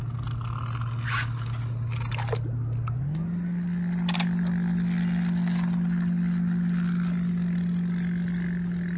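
Motorized toy train engine running along plastic track with a steady electric motor hum whose pitch rises smoothly about three seconds in, as it speeds up, and then holds; a few light clicks from the wheels on the track.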